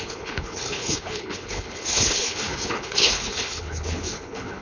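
Light green craft paper being folded back and forth into an accordion fan and creased by hand: short, faint papery rustles, the longest about one and a half seconds in.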